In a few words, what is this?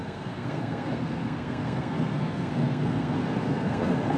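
diesel locomotive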